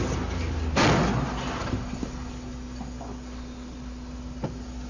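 A loud crash about a second in, as a train strikes a truck at a level crossing, heard from inside a car over a steady low rumble. A couple of faint knocks follow near the end.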